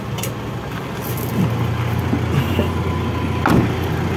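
Toyota Kijang's 1.5-litre four-cylinder engine idling smoothly with a steady low hum. About three and a half seconds in there is a single loud clunk.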